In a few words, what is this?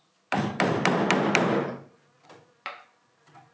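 hammer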